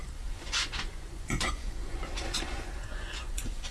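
Metal fork clinking and scraping against a ceramic plate of pasta, a handful of short sharp clicks spread over a few seconds.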